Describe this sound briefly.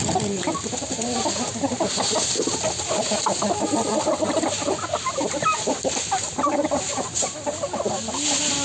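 A flock of free-range chickens, roosters and hens, clucking continuously as they forage.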